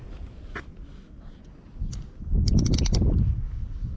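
Rustling handling noise, then a loud burst of rubbing with a quick run of sharp clicks about two and a half seconds in, as a child's helmet chin strap is fastened close to the microphone.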